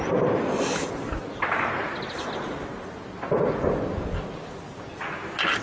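Gunshots, each with a rolling echo: several single shots spread out, a quick pair of cracks about halfway, and a short cluster of shots near the end.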